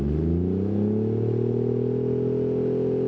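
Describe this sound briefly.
Turbocharged 1JZ-GTE inline-six, heard at the tailpipe through a Fujitsubo Legalis Super R exhaust.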